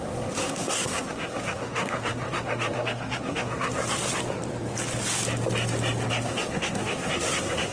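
Bee smoker's bellows worked at the hive entrance, a few separate puffs of air, along with a fast, even panting rhythm of about five or six breaths a second through much of it.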